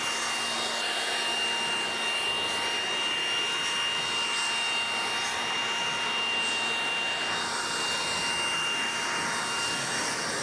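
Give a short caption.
Handheld electric car-drying blower switching on and running steadily with a high whine, blowing rinse water off the car's paint.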